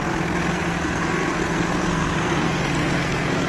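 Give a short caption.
Massey Ferguson tractor's diesel engine running steadily while its hydraulics tip up a trolley bed through the newly repaired jack.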